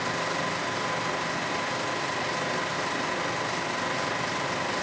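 Steady hiss with a faint, even whine running under it; no separate event stands out.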